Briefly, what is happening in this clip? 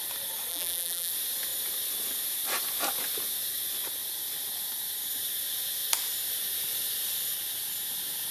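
Steady high-pitched drone of a forest insect chorus, with a few short sharp clicks scattered through it.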